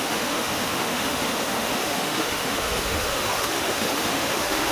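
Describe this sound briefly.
Hot spring water rushing and splashing down a rocky slope, a steady loud rush.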